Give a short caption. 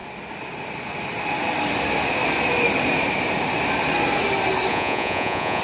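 A train passing through on the main line.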